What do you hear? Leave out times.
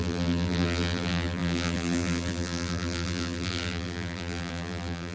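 Empty coal hopper cars of a freight train rolling past close by.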